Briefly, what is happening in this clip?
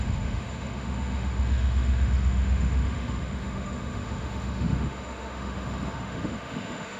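Twin EMD WDG-4 diesel locomotives, each with a turbocharged 16-cylinder two-stroke EMD 710 engine, accelerating with a fully loaded cement goods train.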